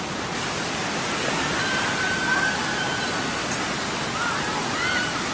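Steady rushing of a fast, rain-swollen river running high through whitewater rapids.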